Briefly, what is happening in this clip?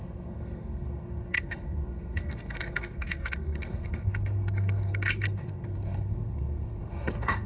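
Small clicks, taps and light scrapes of a diecast model car and its hard plastic display base being handled, with a small screwdriver worked at the underside of the base.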